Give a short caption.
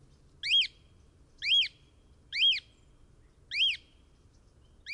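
Cockatiel calling.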